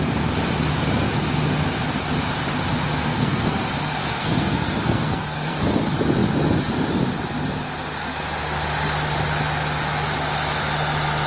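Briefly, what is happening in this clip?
Diesel locomotive's engine running with a steady low drone as it rolls slowly past.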